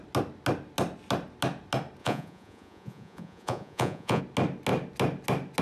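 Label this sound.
mallet and gouge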